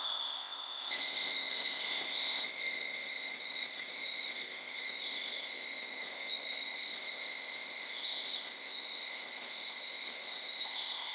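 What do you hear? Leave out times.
Insects chirping in a chorus, crickets among them.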